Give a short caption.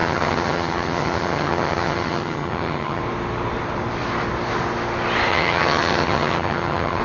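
Motorcycle engine running at a steady cruising speed, with wind and road noise rushing over the camera microphone.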